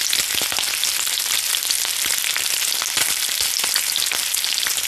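Food frying in hot oil: a steady sizzling hiss with frequent sharp pops and crackles.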